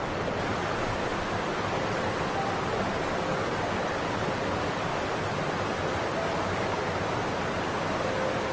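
Steady, even rushing of water, like surf or a stream.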